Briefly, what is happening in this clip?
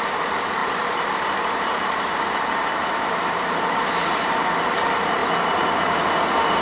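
DB Cargo Class 66 diesel locomotive hauling a freight train of wagons through the station, with a steady running noise of wheels on the rails and several steady high tones on top.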